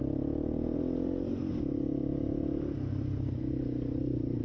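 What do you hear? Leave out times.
Single-cylinder ATV engine running while riding along, its pitch rising and falling with the throttle.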